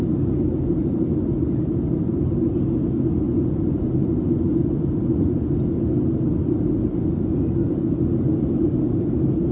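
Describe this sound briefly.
Steady low cabin roar inside a Boeing 737-700 airliner on approach: engine and airflow noise from its CFM56-7B turbofans and the fuselage, even and unchanging.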